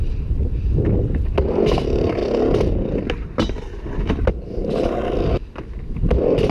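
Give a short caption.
Skateboard wheels rolling back and forth on a ramp: a steady rumble that swells with each pass, broken by many sharp clacks of the board and trucks striking the ramp and coping.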